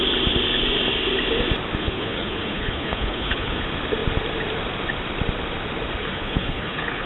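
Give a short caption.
Underwater ambience picked up by a camera in shallow water: a steady hiss with scattered faint clicks and crackles.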